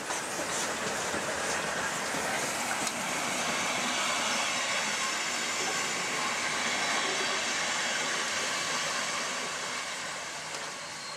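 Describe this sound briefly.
Class 50 2-10-0 steam locomotive hauling a passenger train past at close range: steam hiss and the rumble and clatter of the carriages' wheels.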